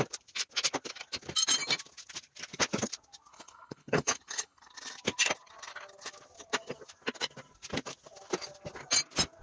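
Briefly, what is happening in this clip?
Steel tubing and suspension parts being handled and fitted on a steel frame: a string of irregular metal clanks, taps and scrapes.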